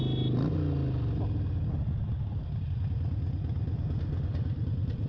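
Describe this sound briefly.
Motorcycle engine running loudly and steadily on the road, picked up by the rider's bike-mounted camera with road and wind noise.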